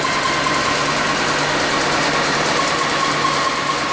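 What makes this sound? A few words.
shake table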